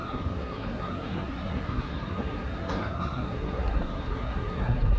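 A low, steady rumble with a faint thin whine over it, and a brief click about three seconds in. A sharp click comes just before the end.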